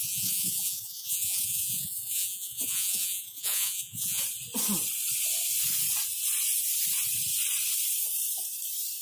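Dry straw stalks rustling and crackling as they are handled and spread by hand into a thatch mat: an irregular dry hiss with many small crackles.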